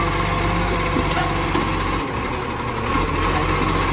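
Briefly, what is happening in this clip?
Side-loader garbage truck's diesel engine running while its automated arm works the bins.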